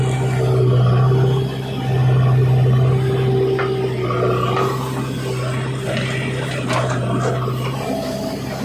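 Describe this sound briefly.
JCB 3DX backhoe loader's diesel engine running steadily under load, with scraping of soil and a few sharp knocks as the bucket works the ground.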